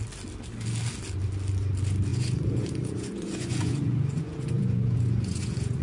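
Thin plastic food wrapper rustling and crinkling in short bursts as hands handle a footlong sandwich on it, over a louder low rumble.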